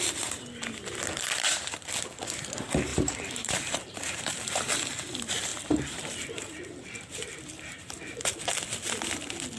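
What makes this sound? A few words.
plastic wrap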